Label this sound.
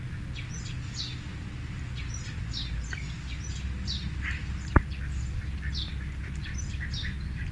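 cat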